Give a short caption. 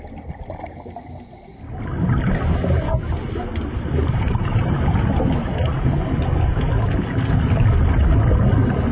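Underwater water noise around a scuba diver: a low, steady rumble with a few swells.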